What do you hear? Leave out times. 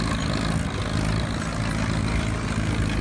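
Vintage OM crawler tractor engine running steadily under load while pulling a plough, a loud, even low drone.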